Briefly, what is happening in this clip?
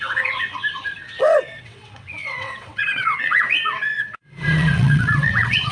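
White-rumped shama (murai batu) singing non-stop: a varied run of short whistled notes that sweep up and down.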